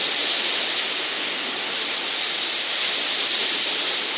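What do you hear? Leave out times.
Steady rush of sea surf breaking and foaming over a rocky shore, swelling and easing.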